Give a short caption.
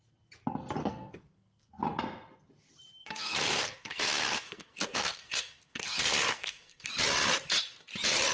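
Cordless impact wrench running lug nuts onto a wheel's studs. A few short spins come first.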